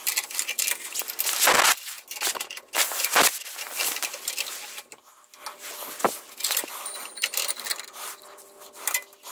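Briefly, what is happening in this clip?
Go-kart roller chain being handled, its metal links clinking and rattling, along with rustling.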